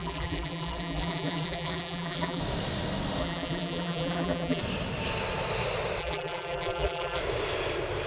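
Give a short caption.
A British Airways Airbus A380's four Rolls-Royce Trent 900 jet engines at takeoff.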